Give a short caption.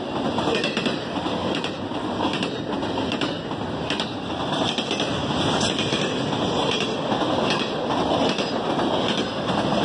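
CSX double-stack intermodal container train rolling by.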